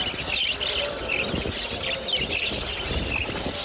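A cage full of budgerigars chirping and chattering, with short high chirps scattered throughout over a low background rumble.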